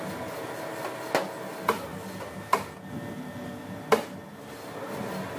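A machine tool running steadily while a single-point tool cuts a spiral groove into a steel shaft. Four sharp clicks break the steady hum, the last and loudest about four seconds in.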